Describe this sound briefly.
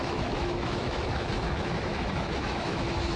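Formula Gloria single-seater's 1000 cc Yamaha engine running hard at racing speed.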